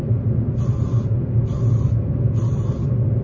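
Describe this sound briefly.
Aerosol spray can with a trigger handle sprayed in about fifteen short hissing bursts, over a steady low hum from the spray booth's ventilation.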